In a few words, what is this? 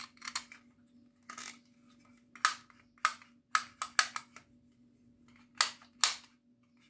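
plastic toys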